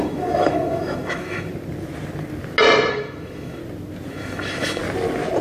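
A single sharp clink with a short ring about halfway through, as a small ceramic bowl is knocked down onto the table to stamp paint onto paper.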